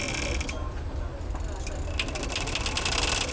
sea room, Novigrad, Croatia - moody tales
built in closet, open windows